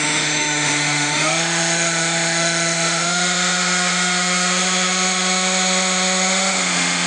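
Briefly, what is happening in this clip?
Chainsaw running near full throttle while cutting through ice.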